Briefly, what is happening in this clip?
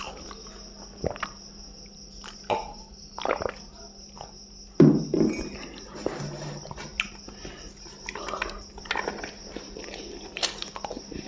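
Close-up eating sounds: fingers mixing rice and picking at fried fish on a plate, with soft sticky squishes and clicks and mouth sounds of biting and chewing. The sounds are irregular.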